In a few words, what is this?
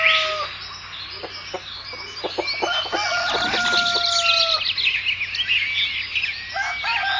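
rooster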